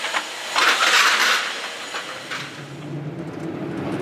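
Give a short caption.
San Francisco cable car on the California Street line running on its track, with rattling and clatter from the rails and cable slot.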